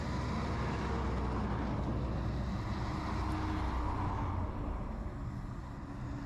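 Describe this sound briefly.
A road vehicle passing.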